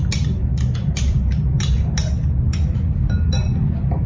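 Steel spoon scraping pizza sauce out of a small glass bowl: a quick run of short scrapes and light clinks against the glass, about a dozen in the first three and a half seconds, then it stops.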